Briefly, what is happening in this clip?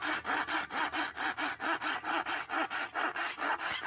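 Fine-toothed handsaw cutting through a softwood pine strip by hand, in quick even strokes. It is heard in two spells.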